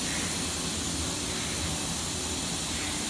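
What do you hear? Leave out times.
Steady running noise of a PVC ceiling-panel extrusion line.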